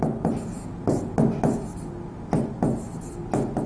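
Hand writing on a board, a run of short strokes, several a second, with a brief pause about halfway.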